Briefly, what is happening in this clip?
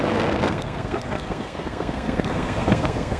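Vossloh G 1206 diesel locomotive and its flat wagons passing at low speed, engine running and wheels rolling on the rails, with strong wind buffeting the microphone.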